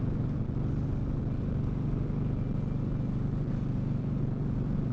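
Indian Scout Sixty V-twin engine running at a steady cruising speed, heard from the rider's helmet mic together with wind rush. The engine note holds even, with no revving or gear changes.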